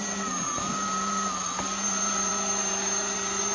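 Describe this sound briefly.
Small electric RC motor and propeller whirring with a high whine.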